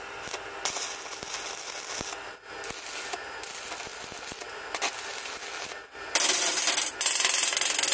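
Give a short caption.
Stick (arc) welding on steel angle iron.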